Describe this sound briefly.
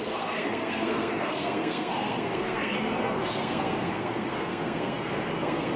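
New York City subway train of the R142 series running along the platform.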